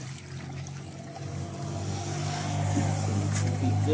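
A motor vehicle's engine droning steadily and growing louder through the second half. At first there is a faint wash of water pouring into a plastic basin.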